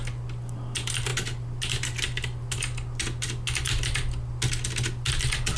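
Typing on a computer keyboard: irregular runs of quick keystrokes, with a steady low hum underneath.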